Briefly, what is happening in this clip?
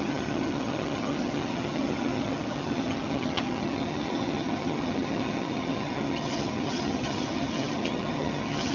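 Boeing 737 flight-deck noise in flight.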